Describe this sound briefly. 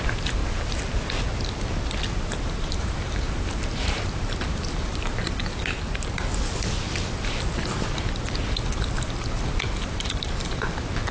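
Shiba Inu puppy chewing a crispy, brittle chew treat: irregular wet crunches and sharp cracks, a few of them louder.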